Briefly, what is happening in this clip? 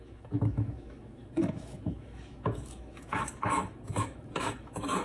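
Metal spoon scraping and knocking on a plastic cutting board as chopped onion is gathered up: a quick run of sharp taps and scrapes, a short pause.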